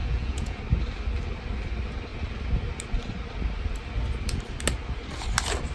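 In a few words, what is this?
pen handling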